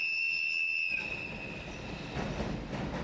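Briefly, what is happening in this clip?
Japanese trains sounding their horns over the rumble of passing trains.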